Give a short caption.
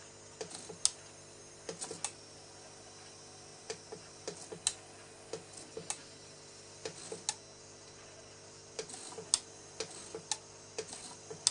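Servo drives of a Märklin C-track three-way turnout throwing the points back and forth: irregular small clicks and ticks, several with a brief high whir.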